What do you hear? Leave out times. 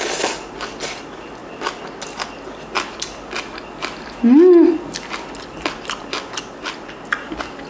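Close-miked chewing of a mouthful of soybean-sprout rice.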